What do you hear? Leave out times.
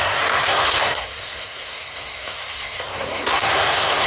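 Plarail battery-powered toy train set running: a steady whirring rattle of a small motor and plastic wheels on plastic track.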